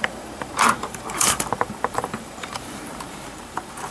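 Light plastic clicks and taps of LEGO pieces being handled as the crane hook and the mini quad are fitted together, with two louder clacks about one and one and a half seconds in.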